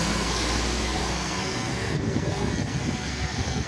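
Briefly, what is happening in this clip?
Class 172 Turbostar diesel multiple unit pulling out and running away down the line.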